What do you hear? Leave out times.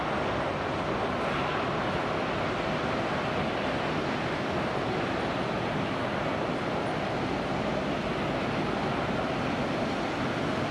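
Boeing 777 jet engines running near idle as the airliner taxis: a steady jet rumble and hiss.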